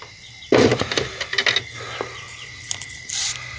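Close handling noise at a woven-basket hen's nest lined with dry straw. A sharp knock comes about half a second in, then a run of light crackling rustles and a few clicks.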